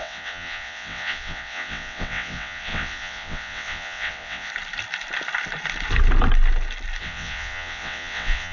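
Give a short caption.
Underwater ambience picked up by a camera on a speargun: a constant fine crackle of clicks.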